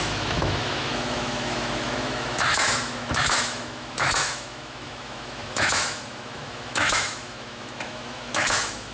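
Bostitch pneumatic nailer firing six nails into plywood, each shot a sharp bang with a short tail, spaced about a second apart and starting a couple of seconds in.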